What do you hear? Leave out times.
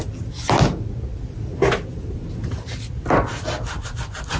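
Small craft supplies being handled and set down on a cutting mat: about five scattered taps and clacks.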